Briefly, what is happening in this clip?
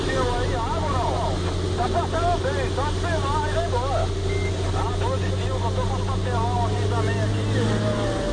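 Truck engine running at a steady low hum.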